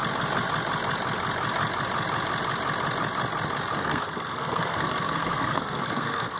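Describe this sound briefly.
2000 Ford F-550 truck engine idling steadily with the hood open, a fast even pulse running through it; the level dips briefly a few times.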